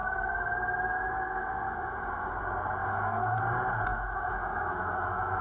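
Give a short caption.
Yamaha XJ6 Diversion's 600 cc inline-four engine pulling the motorcycle up from low speed, its note rising slowly as it accelerates.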